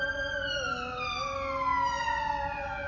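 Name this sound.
siren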